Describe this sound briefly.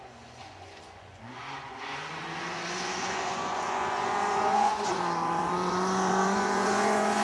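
Rally car engine accelerating hard on a gravel stage, rising in pitch and dropping at each of several quick upshifts.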